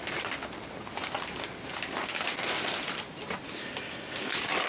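Clear plastic zip bag crinkling and paper sheets rustling as an instruction booklet and parts are pulled out by hand, in soft scattered bursts that get a little louder near the end.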